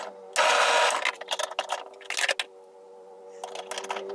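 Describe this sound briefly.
Benchtop drill press spinning a wire brush wheel while a rusty steel ball peen hammer head is scrubbed against it to strip the rust: a steady whirring, scratching run.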